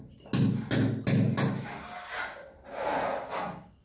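Hammer driving a cold chisel into a plastered masonry wall, cutting a chase for a wall mixer's pipe line. It gives four sharp blows at about three a second in the first second and a half, then the blows stop.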